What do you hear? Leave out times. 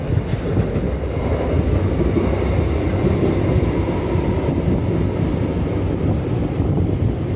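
São Paulo Metro fleet-H train running alongside the platform.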